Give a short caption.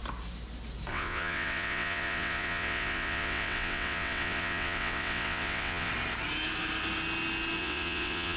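Electric countertop blender chopping fresh green seasoning (culantro, garlic, pimento peppers, chive, celery). A few knocks and clicks as the lid goes on.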